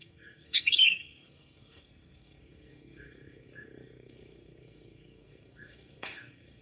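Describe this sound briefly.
Sooty-headed bulbul calling.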